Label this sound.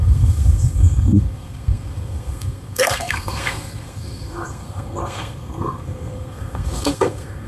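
handling noise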